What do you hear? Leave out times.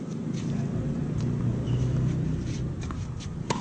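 Tennis balls struck by rackets and bouncing on a hard court during a rally: a series of sharp pops.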